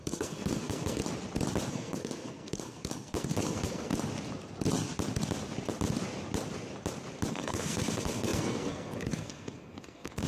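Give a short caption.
Aerial fireworks going off in a rapid barrage.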